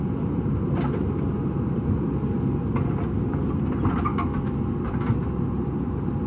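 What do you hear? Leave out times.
JCB backhoe loader's diesel engine running steadily under load as the backhoe arm digs and swings, with scattered sharp knocks and clatter through it.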